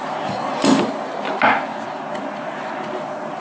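Wooden rolling pin rolling out dough on a wooden board, a low steady rustle, broken by two sharp knocks about half a second in and again under a second later.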